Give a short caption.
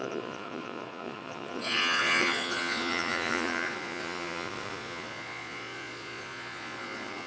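Drill press running steadily with a large Forstner bit boring holes in a clamped hardwood board.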